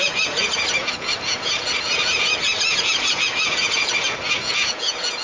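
Peregrine falcons calling in a rapid, continuous series of short, harsh, squealing notes, several a second, breaking off just before the end.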